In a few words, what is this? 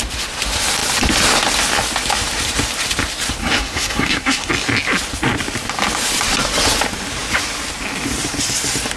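gear knob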